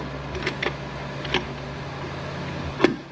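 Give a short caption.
Light metallic clicks and clinks as a greased planetary gear set is worked into a transfer case housing.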